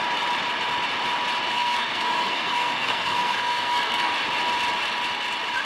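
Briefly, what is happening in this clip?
Hydrophone recording of a nearby boat passing, as killer whales hear it underwater: loud, steady engine and propeller noise with several held hums.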